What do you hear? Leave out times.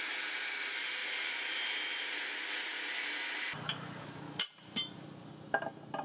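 Angle grinder with a cutting disc cutting through leaf-spring steel, a steady loud grinding hiss.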